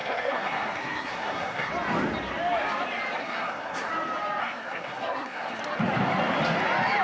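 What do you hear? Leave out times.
A crowd of spectators talking and shouting over one another.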